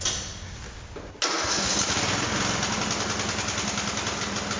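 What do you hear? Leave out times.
An old Craftsman 42-inch riding mower's small engine starts on its newly installed battery and runs.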